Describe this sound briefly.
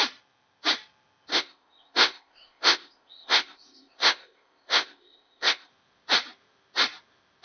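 Kapalabhati (skull-polishing breath).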